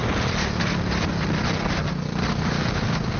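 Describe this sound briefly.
Racing kart engine running hard at racing speed, picked up by a camera mounted on the kart, its note rising and falling slightly with speed through the corners over a steady rush of noise.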